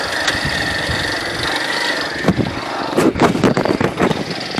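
Motorcycle engine running as the bike rides over a rough dirt road, with a cluster of loud, irregular knocks from about two to four seconds in.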